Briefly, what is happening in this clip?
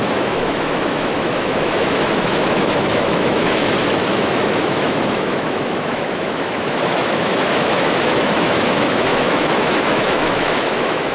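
Sea waves washing in over a cobble beach.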